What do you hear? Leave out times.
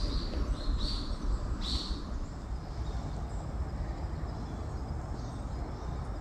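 Birds chirping.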